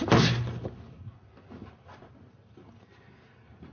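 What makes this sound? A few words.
kick pad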